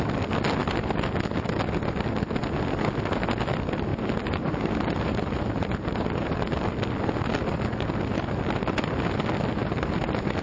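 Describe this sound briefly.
RC model airplane's motor and propeller running steadily in flight, heard from an onboard camera just behind the propeller, with heavy wind rush over the microphone.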